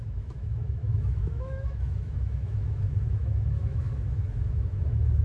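Steady low machine rumble.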